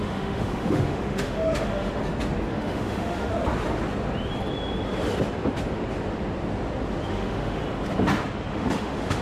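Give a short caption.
Market hall ambience.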